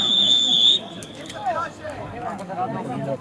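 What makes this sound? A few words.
referee whistle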